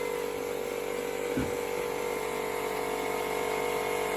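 Milwaukee M12 cordless inflator running with a steady hum, pumping air into a waterlogged boiler expansion tank to force the water out through a drain hose. A single knock sounds about one and a half seconds in.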